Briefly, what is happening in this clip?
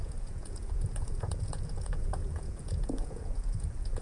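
Underwater sound picked up by a submerged camera.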